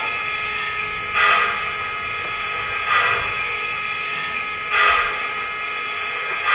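Onboard sound system of an MTH HO-scale Union Pacific Big Boy model playing standing steam-locomotive sounds: the air pump panting in a slow, even rhythm, one stroke about every two seconds, over a steady hiss.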